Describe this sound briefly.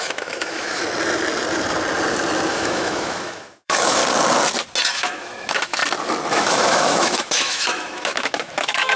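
Skateboard wheels rolling over concrete pavement, with many sharp clacks of the board striking the ground.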